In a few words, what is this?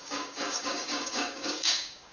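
pencil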